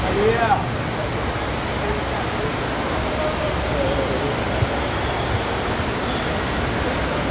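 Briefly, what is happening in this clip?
Steady rush of water from a FlowRider double-jet sheet-wave machine, a thin sheet of water pumped at speed up over the curved padded riding surface.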